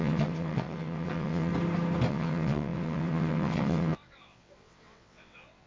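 Microwave oven running with a steady electrical hum while a bag of microwave popcorn pops inside, an occasional sharp pop every half second to second. The hum cuts off suddenly about three and a half seconds in, leaving only faint low background sound.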